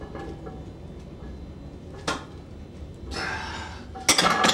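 A loaded steel barbell with iron plates racked onto the bench-press uprights: a cluster of loud metal clanks with a ringing tone just after four seconds, after a single sharp click about two seconds in.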